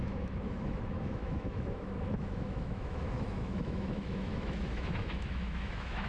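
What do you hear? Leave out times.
Loud, steady wind rumble buffeting the microphone of a camera carried on a mountain bike ridden at race speed.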